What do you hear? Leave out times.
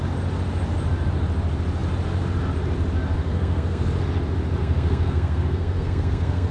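Engines of a Tenderworks tender boat running with a deep, steady drone as it passes.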